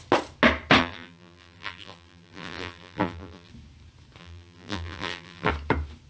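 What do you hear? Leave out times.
Oracle cards being shuffled and handled: an irregular run of soft flicks and clicks, some sharper than others.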